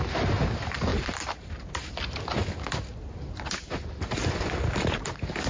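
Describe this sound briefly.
Footsteps in snow with irregular sharp snaps and knocks of sticks being gathered for firewood.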